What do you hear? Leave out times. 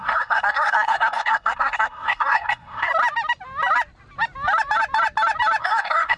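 A flock of snow geese calling: many overlapping honks in a dense, near-continuous chorus.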